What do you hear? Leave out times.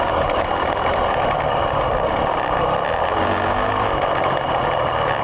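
Dirt bike engines running continuously.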